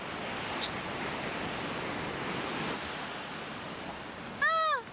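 Steady wash of ocean surf on a sandy beach. A short voice sound that rises then falls cuts in briefly near the end.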